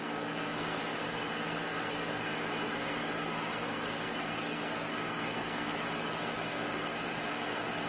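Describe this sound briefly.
A machine hums steadily at a constant pitch throughout.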